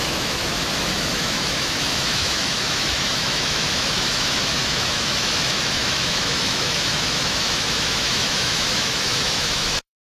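Steady loud rush of churning white water in an aircraft carrier's wake at speed. It cuts off suddenly about a second before the end.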